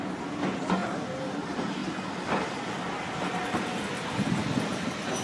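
Railway passenger coaches rolling slowly past on the track: a steady rolling noise with a few sharp wheel clicks over rail joints at irregular intervals.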